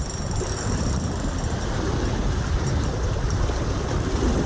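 A spinning reel buzzing high and thin as a hooked fish pulls against the line, in two spells. Under it, wind rumbles on the microphone and surf breaks on the rocks.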